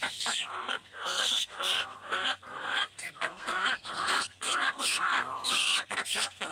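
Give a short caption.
Egret chicks begging for food from the adult at the nest.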